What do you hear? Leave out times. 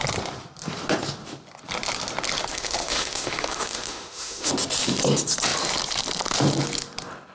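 Plastic wrap on a packet of trading-card top loaders being torn open and crinkled by hand, in several crackling bursts with short pauses between.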